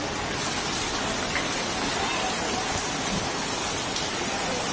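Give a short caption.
Heavy monsoon rain falling steadily, a dense even hiss with no let-up.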